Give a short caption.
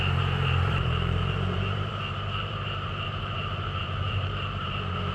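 Small tractor engine running steadily under load while tilling a flooded rice paddy.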